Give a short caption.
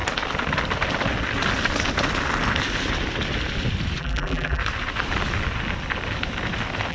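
Mountain bike riding fast downhill on a loose, stony trail: tyres crunching over gravel, rocks and dry leaves, under steady wind rumble on the camera microphone.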